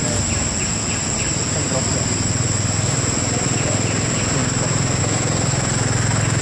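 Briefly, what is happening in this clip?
Steady high-pitched drone of insects chirring in the forest.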